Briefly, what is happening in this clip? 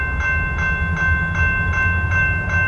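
An approaching diesel freight locomotive rumbles low and steadily and sounds its multi-chime air horn in two long blasts.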